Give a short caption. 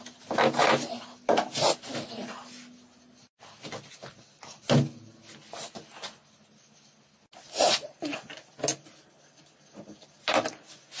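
Hands working leather on a wooden workbench: a utility knife drawn through the leather, the sheet shifted and folded, and tools set down.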